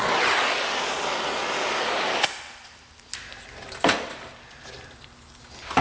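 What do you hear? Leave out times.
Oxy-fuel cutting torch hissing steadily as it burns out a seized, rusted trailer-hitch fastener.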